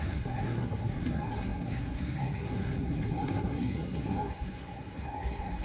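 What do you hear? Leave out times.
Loaded container flat wagons of a freight train rolling past at low speed, a steady rumble with wheels clacking over the rail joints and crossing. A steady high warning tone from the level-crossing signal sounds over it.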